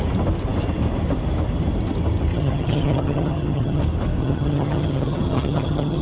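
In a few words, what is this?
steam train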